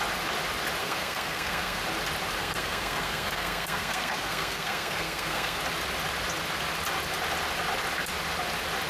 Solesmeser Str., Bad Berka, Germany - Rain in the Neighborhood 2- Binaural
Binaural recording with Soundman OKM and Zoom F4 Field Recorder. Best experienced with headphones.
Occasional vehicular engine in sound.